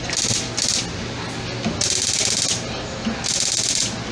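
Electric spark igniter of a Mabe gas stove clicking in rapid ticks as its push button is held to light the burners, in four short bursts, the last two the longest.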